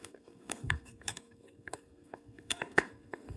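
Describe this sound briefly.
A washing machine drain pump, its metal mounting plate and a screwdriver being handled: a run of small clicks, taps and clinks of plastic and metal.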